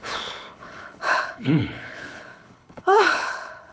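An older woman breathing hard with gasps and sighs of effort, with a short, loud groan falling in pitch about three seconds in.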